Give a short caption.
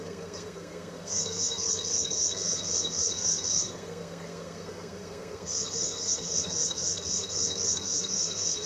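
An insect calling.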